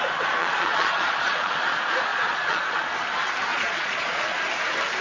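Studio audience laughing and clapping in a steady wash of crowd noise at a fluffed line.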